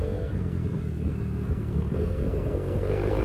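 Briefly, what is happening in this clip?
Honda PCX 150 scooter's single-cylinder engine running while riding, under heavy low wind and road rumble.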